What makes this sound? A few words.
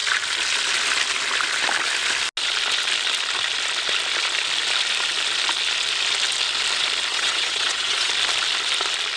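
frying food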